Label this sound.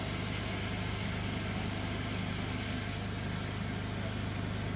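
steam locomotive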